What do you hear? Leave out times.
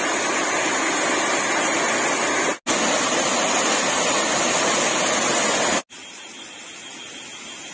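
Small forest waterfall: a loud, steady rush of cascading water.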